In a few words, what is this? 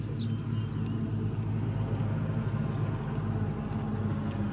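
insects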